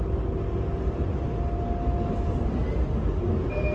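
R142A subway car running along the track, heard from inside the car: a steady rumble of wheels on rail. A faint thin tone comes in about a second in, and brief higher tones sound near the end.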